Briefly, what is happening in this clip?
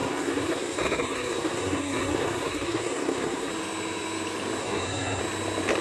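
Kenwood electric hand mixer running steadily, its twin beaters whisking egg whites in a plastic bowl, with scattered clicks of the beaters knocking against the bowl. The motor's hum holds one tone that creeps slightly higher over the run.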